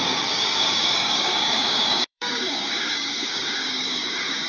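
Steady hiss of steam escaping from RHDR No. 4 The Bug, a 15-inch-gauge 0-4-0 steam locomotive standing on the turntable. The sound cuts out for a moment a little before halfway through, then the hiss resumes slightly quieter.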